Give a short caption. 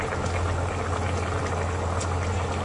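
Asam pedas broth boiling hard in a pan, a continuous bubbling with scattered small pops, over a steady low hum.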